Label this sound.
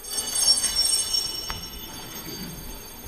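bell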